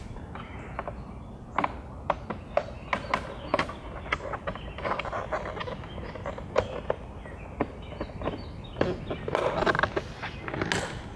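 Hard plastic clicks and knocks as a mirror cap is worked onto a VW Golf GTI Mk7 door-mirror housing, with two louder snaps near the end as it pops into place.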